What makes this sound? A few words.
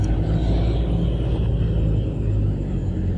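engine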